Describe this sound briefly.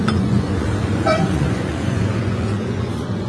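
Hammer striking a steel drift to drive a ball bearing into a motorcycle wheel hub: two quick runs of sharp, ringing metal-on-metal taps.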